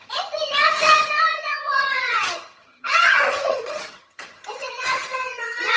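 A young girl's high-pitched voice making long, drawn-out sounds with no clear words, in two stretches with a short pause between them.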